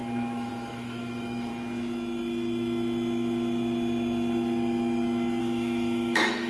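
An electric motor in a tire shop machine running with a steady hum. Near the end there are two sharp clicks about half a second apart.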